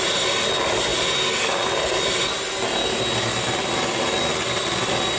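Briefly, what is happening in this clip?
Electric hand mixer running, its twin beaters whipping a runny batter of eggs, yogurt and grape molasses in a bowl: a steady motor whine that starts suddenly and rises briefly to speed.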